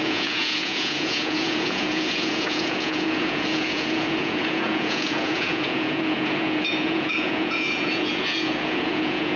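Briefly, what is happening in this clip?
Steady kitchen hum and hiss, with scattered light clinks of utensils against pans and plates.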